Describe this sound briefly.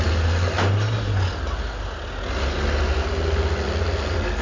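School bus engine revving up and down over and over.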